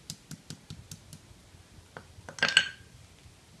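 Small hammer tapping and chipping at broken plaster of Paris mould pieces on concrete: a quick run of light taps about five a second, then a louder clatter of strikes just before three seconds in.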